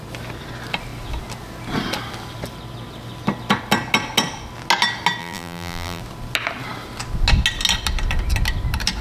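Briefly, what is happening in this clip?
Metal clicks, taps and scrapes of a screwdriver working the prop nut and tab washer inside an outboard propeller's hub, bending the tabs into the nut's notches.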